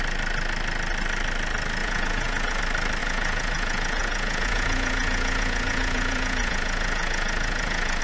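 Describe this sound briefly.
Toyota Avensis 2.2 D-4D four-cylinder diesel engine idling steadily while it warms up after a coolant refill.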